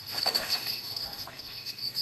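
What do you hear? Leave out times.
Light splashing and sloshing of water in the shallows as a hooked bream is played toward a landing net, over a steady high chirring of crickets.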